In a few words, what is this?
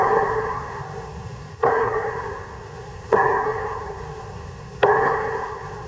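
struck tone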